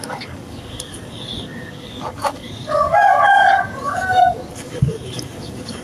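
Dry sand-cement mix crumbling and sifting through bare hands, with soft crunches and a few sharper crackles. A rooster crows about two and a half seconds in, louder than the crumbling, in a long call broken into parts.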